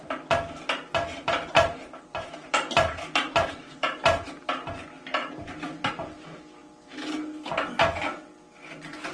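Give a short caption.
Irregular metal clicks, clanks and knocks of hand tools and bandsaw parts being handled and bolted back on.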